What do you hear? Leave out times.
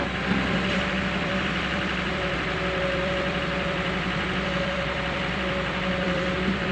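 Volvo EW130 wheeled excavator's diesel engine running steadily as it loads a truck, with a whine that wavers slightly in pitch over the steady engine sound.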